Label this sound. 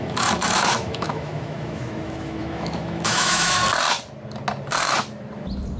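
cordless drill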